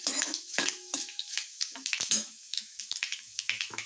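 Whole spices (mustard seeds, cumin, coriander seeds, cloves and bay leaves) crackling with irregular sharp pops in hot ghee in a kadhai. A steel ladle scrapes and clinks against the pan as they are stirred.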